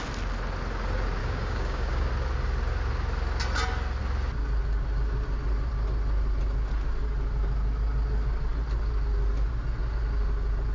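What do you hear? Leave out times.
Zetor 16145 tractor's turbocharged diesel engine running steadily, heard from inside the cab, with a few short clicks and knocks.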